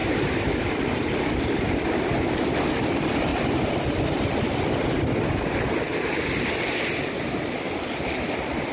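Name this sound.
ocean waves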